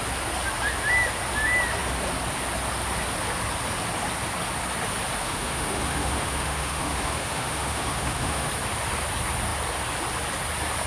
中路坑溼地, 桃米生態村 - Bird and Stream
Bird and Stream
Zoom H2n MS+XY